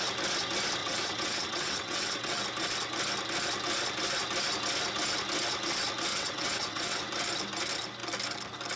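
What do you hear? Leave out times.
Sole stitching machine running, stitching a midsole onto a welted boot: a fast, even clatter of stitches over a steady motor hum.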